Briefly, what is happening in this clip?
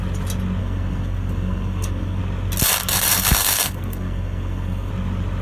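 Gasless flux-core wire welder (Sealey MightyMig 100) at its minimum power and wire-speed settings, striking two short spot welds on thin sheet steel.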